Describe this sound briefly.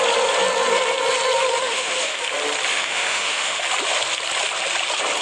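Steady rush of flowing water, like a stream or small waterfall, running evenly.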